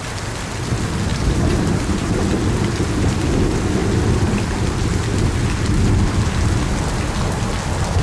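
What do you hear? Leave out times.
Thunderstorm: steady rain.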